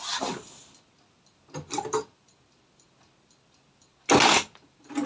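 Metal hand tools clinking and clattering as they are rummaged through in search of a bigger spanner: a few faint clicks early on, a loud clatter about four seconds in, and more clinking near the end.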